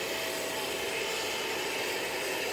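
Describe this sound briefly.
Steady whine and rush of a jet aircraft's turbine, with one constant high tone held the whole time, under a murmur of voices.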